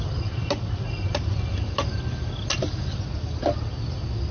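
Five sharp knocks, roughly one every two-thirds of a second, the fourth the loudest, over a steady high insect drone.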